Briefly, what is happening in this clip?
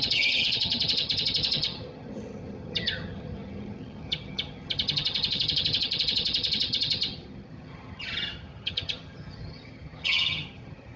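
Plain prinia (ciblek) singing.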